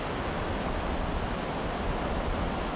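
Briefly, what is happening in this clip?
Small surf washing in along a sandy shore, a steady rushing of waves that swells and eases gently, with some low wind rumble on the microphone.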